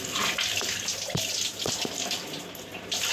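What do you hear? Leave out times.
Water spraying from a handheld shower head and splashing onto a person in a shower stall.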